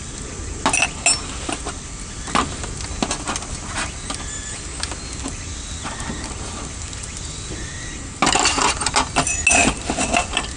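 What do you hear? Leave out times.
Whole coffee beans rattling and a metal scoop clinking against a glass jar: a string of small clicks and clinks.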